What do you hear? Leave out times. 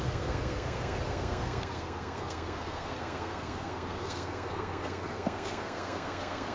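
Steady rush of fast-flowing river water.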